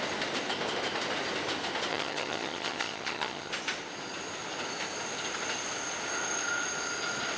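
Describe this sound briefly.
New York City Subway R142A train passing at speed on elevated track: a steady rumble with the rapid clatter of wheels over rail joints.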